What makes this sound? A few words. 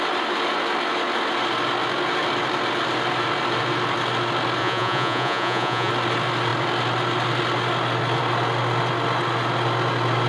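face mill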